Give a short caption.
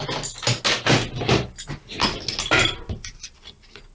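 Tools and the plastic and metal parts of a dismantled mechanical dryer timer being handled, with a small flat screwdriver worked against the timer's plastic frame and metal plate.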